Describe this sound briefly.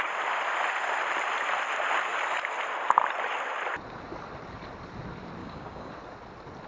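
Sea surf washing over shoreline rocks, a steady rush of water with a few sharp knocks.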